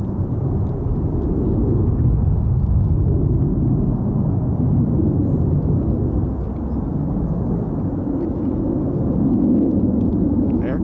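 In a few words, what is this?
jet airliner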